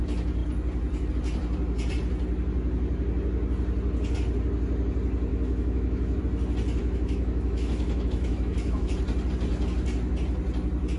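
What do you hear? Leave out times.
LiAZ-677MB city bus's petrol V8 engine running steadily.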